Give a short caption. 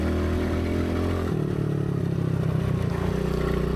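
Small dirt bike engine running under way, its pitch climbing and dropping as the throttle is opened and eased.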